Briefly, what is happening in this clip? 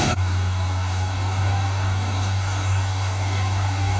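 XCMG LW500FV wheel loader's diesel engine running as it pushes soil.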